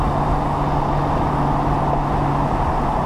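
Steady wind rush and road noise of a 2016 Honda Gold Wing touring motorcycle cruising at highway speed, heard through wind on the microphone, with the low, even hum of its flat-six engine underneath.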